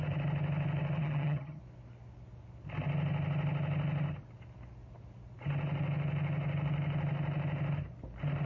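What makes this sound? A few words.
sewing machine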